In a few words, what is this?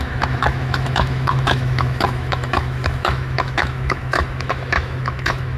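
horse hooves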